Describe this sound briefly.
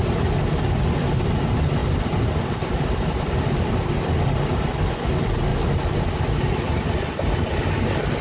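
Steady low rumble of a vehicle's engine idling, heard from inside the cabin while it waits at a red light.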